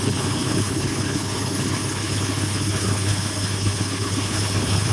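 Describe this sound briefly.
Boxford Model A lathe running steadily with a spinning stainless steel bar in the chuck while a parting tool cuts it off: a constant low motor hum under a hissing, scraping cutting noise.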